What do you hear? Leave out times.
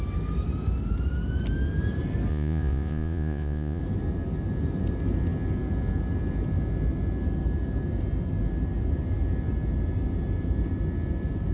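An Airbus A321's IAE V2500 turbofan engines spool up to takeoff thrust, heard from the cabin.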